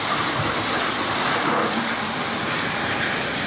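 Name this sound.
broom sweeping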